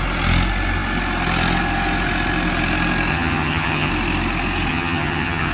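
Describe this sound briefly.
Hindustan 60 tractor's diesel engine running steadily with a baler hitched behind it, with a few short knocks now and then.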